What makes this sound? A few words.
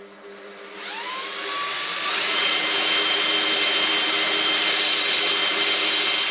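belt grinder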